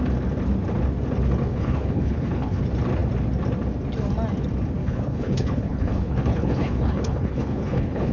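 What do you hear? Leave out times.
Steady low rumble of a minibus on the move, engine and road noise heard from inside the cabin.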